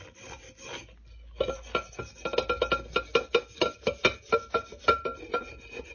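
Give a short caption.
A brush scrubbing a cast rotavator housing in a bowl of paraffin: fast, raspy back-and-forth strokes in bursts, with brief pauses. The scrubbing is busiest and loudest in the later part.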